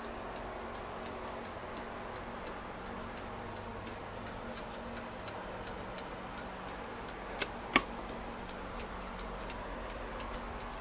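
Seth Thomas 89 AL key-wound tambour mantel clock ticking steadily and faintly, with two sharp clicks close together about seven and a half seconds in.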